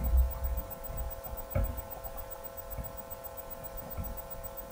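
A steady electrical hum, with soft low thumps in the first second and a single knock just under two seconds in.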